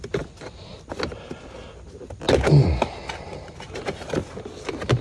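Plastic interior trim panel of a 2015 Ford F-150 being pulled off its retaining clips: a series of sharp clicks and plastic knocks, loudest about two seconds in.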